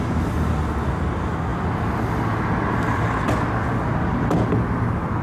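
A Ford Raptor's dust-clogged pleated engine air filter being knocked against a truck tire three times, about a second apart, to shake out packed desert dust and mud, over steady background noise.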